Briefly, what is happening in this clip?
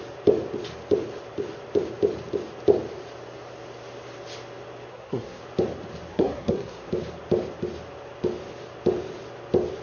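A pen writing on a whiteboard.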